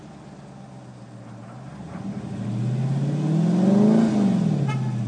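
2012 Chrysler 300 SRT8's 6.4-litre Hemi V8 idling, then revved once in Park from inside the cabin. The engine note rises for about two seconds to around 3,000 rpm, then falls back toward idle near the end.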